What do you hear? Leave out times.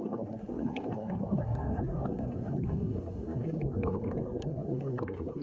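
Muffled underwater gurgling and bubbling of a diver's air bubbles, heard through a camera's waterproof housing.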